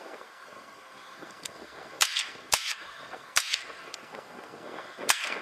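Four sharp .22 rifle shots, three in quick succession about one and a half seconds in and a fourth roughly a second and a half later.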